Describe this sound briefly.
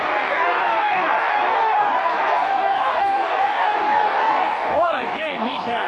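Football stadium crowd roaring and cheering.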